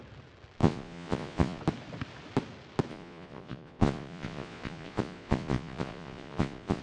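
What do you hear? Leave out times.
Aerial fireworks display.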